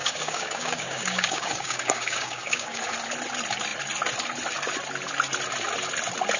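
Stream water flowing and trickling steadily, with many small irregular splashes and drips.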